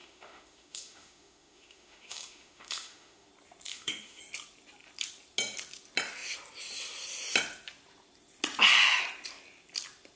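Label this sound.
noodle slurping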